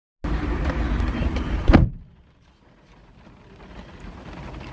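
Rustling and rumble of someone shifting about in a car's seat, ending in one loud thump about two seconds in. Then, after a break, a faint steady car-interior background.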